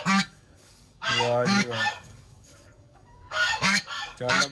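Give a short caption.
Domestic goose honking.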